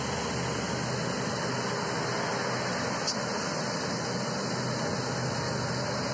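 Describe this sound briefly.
Preet track-type combine harvester with a maize header running steadily while working through standing maize: a dense, even din of its diesel engine and threshing machinery.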